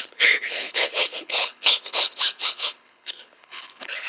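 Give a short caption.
Handling noise as a plush toy is moved by hand.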